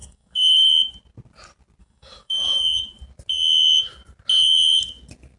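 Smoke alarm sounding in the temporal-three pattern: high-pitched beeps about a second apart in groups of three, with a pause of over a second between groups. Two beeps end one group, then after the pause a full group of three sounds. This is the standard evacuation signal, here set off by smoke.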